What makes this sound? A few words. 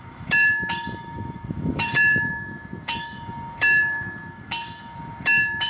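level crossing bell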